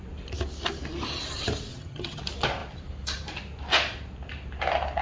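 A clear plastic tub of almonds being handled: a series of separate clicks and rustles, with a short hiss about one and a half seconds in, over a steady low hum.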